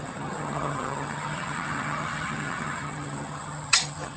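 Sword set down on a workbench: a sharp click near the end, then a small knock, over a steady hum and a swell of noise that rises and fades about halfway.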